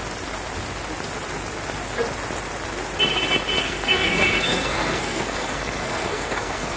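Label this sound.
rain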